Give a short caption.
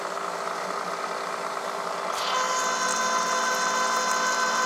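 Bridgeport milling machine spindle running as a drill bit cuts into an oiled metal bar, a steady machine hum.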